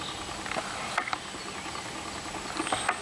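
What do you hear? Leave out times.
Footsteps on a gravel and dirt lot.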